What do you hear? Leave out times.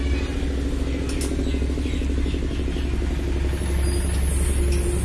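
TVS Apache RTR 180's single-cylinder engine idling steadily, with a few light metallic clicks from hand work on the engine.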